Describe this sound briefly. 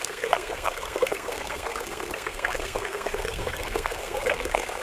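Water pouring steadily through a channel cut in a mud bank into a woven bamboo basket trap, a continuous rush with the patter of many small fish splashing in the flow.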